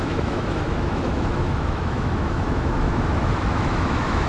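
Wind buffeting the microphone of a camera on a moving bicycle: a steady low rumble with a rushing hiss that grows slightly stronger.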